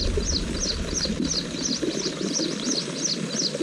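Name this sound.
animal call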